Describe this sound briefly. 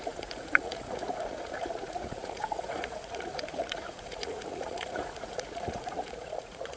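Muffled underwater sound picked up through a camera's waterproof housing: a steady murky rush of water with gurgling and bubbling. Sharp knocks cut through it.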